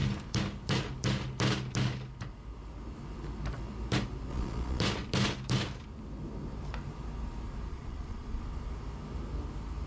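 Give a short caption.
A hammer striking corroded, rust-encrusted lumps on a table to break them open. The blows come in quick bursts of three to seven, with pauses between, over a steady low hum.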